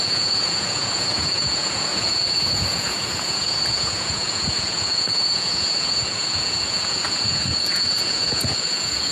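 Night insect chorus: a steady high-pitched buzz of crickets and other insects, with faint scattered rustles and soft knocks underneath.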